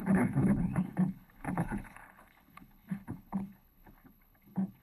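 Wing-paddle strokes splashing and water slopping against the hull of a flatwater racing kayak, close to the bow-mounted microphone; dense irregular splashing for about two seconds, then a few separate splashes.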